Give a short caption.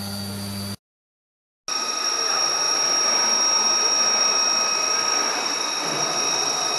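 CNC drilling machine spindles cutting steel in three clips. First, a spindle drilling a round steel flange under coolant spray: dense cutting noise over a steady high tone.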